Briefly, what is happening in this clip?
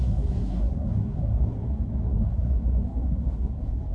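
Steady low road and engine rumble inside a four-wheel-drive vehicle's cabin while driving.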